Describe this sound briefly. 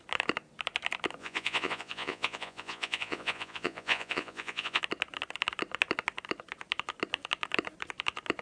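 Fast continuous typing on an Iron180 mechanical keyboard with stock aeboards Raed switches on a brass plate, with plate foam, a tape mod and case dampening, IFK Comfy keycaps and lubed Staebies stabilizers. The keystrokes run in a dense stream with a few brief pauses, and the case dampening covers the case's hollowness.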